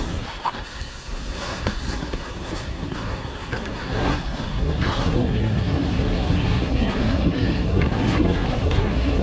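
Wind buffeting a GoPro microphone on a mountain-bike descent, over tyres rolling on loose dirt and scattered knocks and rattles from the bike. The rumble gets louder about four seconds in.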